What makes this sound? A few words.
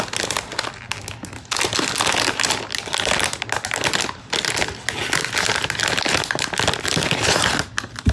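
paper packaging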